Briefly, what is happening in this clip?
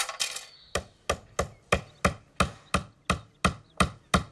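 A series of sharp knocks.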